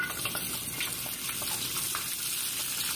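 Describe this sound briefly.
Shallots, garlic and candlenuts sizzling as they fry in a large wok, stirred with a spatula that scrapes and taps against the pan a few times.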